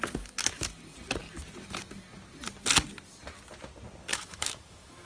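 Newspaper crinkling and rustling in short, irregular scrapes as a kitten scrambles and paws at it in a plastic carrier, with one sharper crackle about two and a half seconds in.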